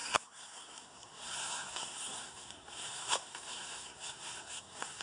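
Bypass loppers cutting through climbing-rose canes at ground level: a sharp snip near the start and a softer one about three seconds later.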